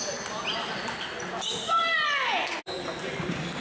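Table tennis balls clicking off paddles and tables in a busy gymnasium, with a murmur of voices. About two seconds in comes a loud squeal that falls in pitch.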